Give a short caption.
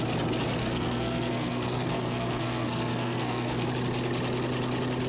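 International bulldozer's engine working under load as it pushes into and crushes cars.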